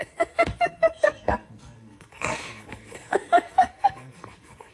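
A person laughing in two quick runs of short 'ha' pulses, about five a second, with a breathy intake of air between them.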